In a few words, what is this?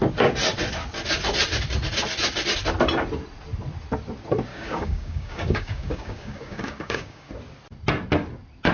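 wood strikes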